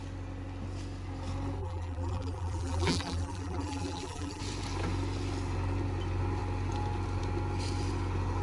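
JCB 3DX backhoe loader's diesel engine running steadily under digging load as the backhoe scoops and lifts soil, getting a little louder about halfway through, with a single knock about two and a half seconds in.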